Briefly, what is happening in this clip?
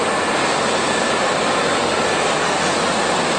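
HFT-1300 five-roller solventless silicone coating machine running: a steady, loud mechanical rush from its rollers and drives, with a faint steady whine.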